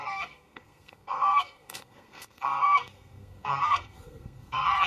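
White domestic goose honking repeatedly: about five loud honks, roughly one a second.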